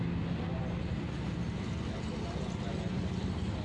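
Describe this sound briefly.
Road vehicle engines running steadily with traffic noise, a continuous low drone.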